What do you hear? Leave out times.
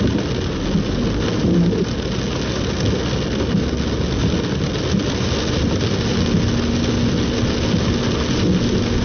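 Heavy rain pouring down on a moving car, heard from inside the cabin as a steady, dense hiss of rain on the roof and windscreen.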